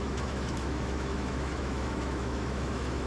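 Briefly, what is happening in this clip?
Rice combine harvester running steadily while cutting ripe paddy: an even engine and machinery drone with a strong low hum.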